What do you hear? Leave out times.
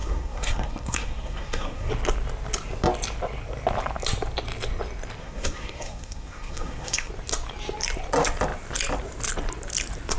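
Close-miked chewing and biting of a mouthful of rice and curry, with irregular mouth clicks and an occasional crunch.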